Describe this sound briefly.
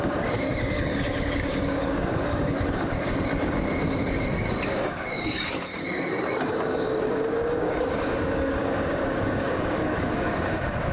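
Go-kart engine running hard through a lap, heard on board.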